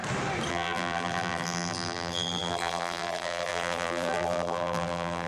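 Basketball bouncing on a hardwood gym floor, with short high-pitched sneaker squeaks about one and a half seconds in and players' voices calling out across a large gym.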